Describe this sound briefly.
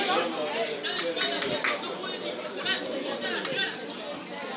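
Indistinct chatter of several voices talking at once.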